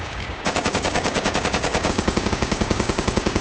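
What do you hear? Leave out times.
A rising rush of noise.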